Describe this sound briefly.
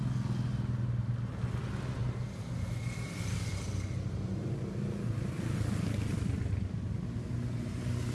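A line of motorcycles riding past one after another, their engines running steadily.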